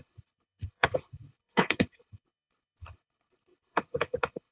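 Computer keyboard keys clicking in short clusters of two to four keystrokes, roughly one cluster a second, faint.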